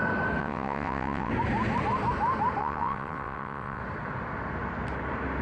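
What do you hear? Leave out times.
Emergency vehicle sirens of an ambulance and a fire engine responding code 3. A fainter wail and fast yelp come first.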